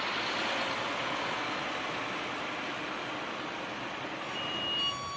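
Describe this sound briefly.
Heavy truck's reversing alarm beeping repeatedly in a steady rhythm over the running truck.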